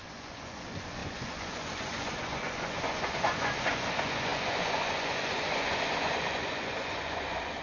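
Pair of LMS Stanier Black Five 4-6-0 steam locomotives and a coach passing close by on the main line. A rumble builds to a peak in the middle, with a short run of wheel clicks about three seconds in, then fades as the train moves away.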